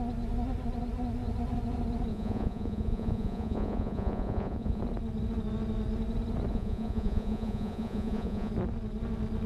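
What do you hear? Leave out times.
3DR Solo quadcopter's motors and propellers running with a steady multi-toned hum whose pitch wavers slightly as they hold against gusty wind. Low wind rumble on the microphone throughout.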